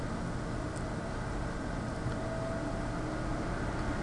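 Low, steady background noise: room tone with a faint hum and hiss, unchanging throughout.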